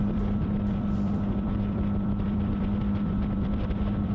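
Boat's outboard motor running steadily at one even pitch while underway, with wind buffeting the microphone.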